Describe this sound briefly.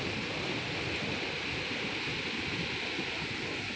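Muddy floodwater of a creek swollen by heavy rain rushing over rocky rapids in a steady, unbroken rush of water.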